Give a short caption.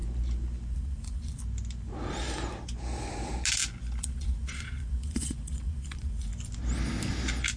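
Small metal parts of a pin-tumbler lock cylinder handled during reassembly: faint clicks and clinks.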